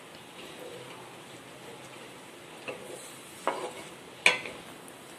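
Wooden spatula stirring a thin gram-flour and yogurt curry in a metal kadai over a faint steady hiss. It knocks sharply against the pan a few times in the second half, loudest near the end.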